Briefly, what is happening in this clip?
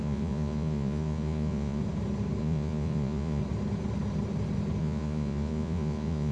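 Caterpillar C13 ACERT diesel engine of a NABI 40-foot transit bus, heard from the rear seat inside the bus, running with a steady low drone.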